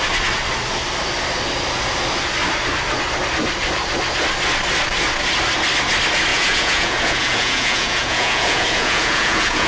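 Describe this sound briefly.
High-velocity pet grooming dryer running steadily, its motor and the loud rush of air blowing out through the hose and nozzle onto a dog's coat.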